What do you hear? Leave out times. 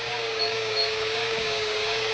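Angle grinder running with a paint-stripping disc, taking old paint off a steel lathe bed bar, a steady high motor whine over the rush of the disc on the metal.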